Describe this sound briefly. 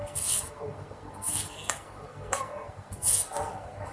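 Kitchen knife peeling the skin off a cucumber in strips.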